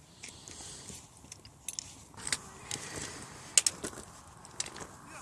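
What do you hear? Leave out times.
Scattered light clicks and crackles over a faint rustle.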